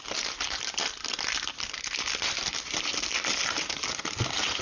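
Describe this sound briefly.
Foil trading-card pack wrappers being torn open and crumpled by hand: a continuous crinkling with irregular louder bursts of tearing and scrunching.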